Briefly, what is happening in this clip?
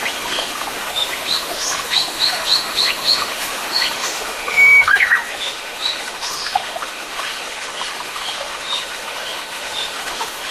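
Many small birds chirping over a steady rush of running water, with a few louder, lower whistled calls.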